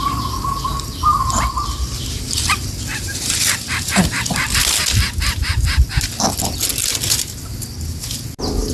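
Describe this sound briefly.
Greater coucal nestlings begging at the nest as the adult comes to feed them.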